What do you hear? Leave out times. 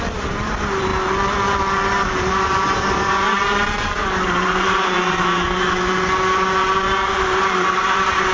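IAME KA100 single-cylinder two-stroke kart engine running at racing speed.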